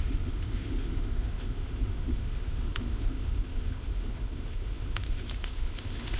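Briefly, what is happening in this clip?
A bicycle being ridden: a steady low rumble of wind on the microphone and tyres on the road, with scattered light clicks and rattles.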